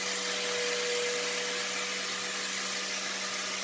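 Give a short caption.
Angle grinder clamped in a vise, running steadily with a whine while a steel knife blade is ground against its spinning disc. The sound breaks off briefly a couple of times.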